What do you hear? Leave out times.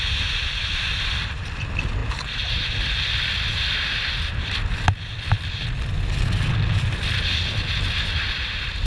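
Wind rushing over the camera microphone in paraglider flight.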